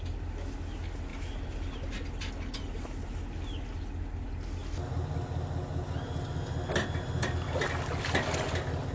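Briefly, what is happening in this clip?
A vehicle engine running steadily with a low hum, heard from inside the cab.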